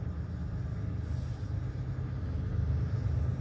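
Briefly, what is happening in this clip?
Diesel locomotives of an approaching CSX freight train, a low steady engine rumble that grows gradually louder as the train nears.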